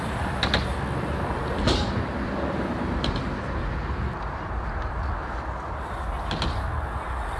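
Skatepark riding sounds over a steady low background noise: about five sharp knocks of wheels and bikes striking the concrete ramps and ledges, the loudest about seven and a half seconds in as a BMX rider hits the box.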